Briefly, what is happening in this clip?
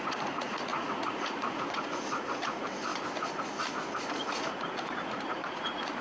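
Double-headed miniature steam train running past and pulling away: sharp irregular clicking of the wheels over the rail joints over a light hiss, slowly fading as it goes.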